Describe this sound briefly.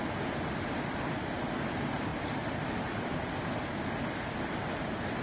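Waterfall: white water tumbling over rock ledges and rushing on through a rocky stream, a steady loud rush that does not change.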